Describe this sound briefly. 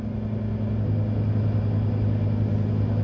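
Mercedes-Benz Citaro C2 Ü Hybrid bus's diesel engine idling, a steady, even low hum.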